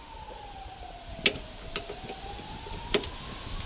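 A siren wailing, its single tone falling slowly in pitch and then rising again. A few sharp clicks sound over it, the loudest about one and a half seconds in and again about three seconds in.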